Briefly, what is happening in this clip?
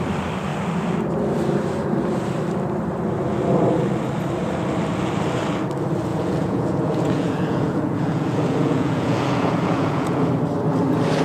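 Long, sustained breaths blown close into a honeysuckle-bark tinder bundle holding a char cloth ember, coaxing the ember into flame, with short pauses between breaths. A steady low hum runs underneath.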